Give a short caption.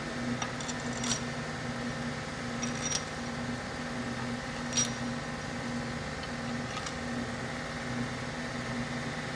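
A motor runs steadily with an even, slightly pulsing drone.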